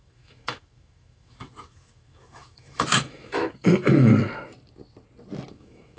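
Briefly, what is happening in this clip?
A few sharp clicks of bench equipment being handled.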